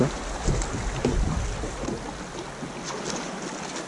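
Wind rumbling on the microphone aboard a small boat, with a single loud thump just after the start.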